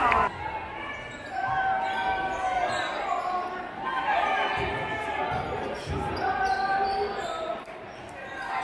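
A basketball being dribbled on a hardwood gym floor, with voices from a gymnasium crowd calling out over it.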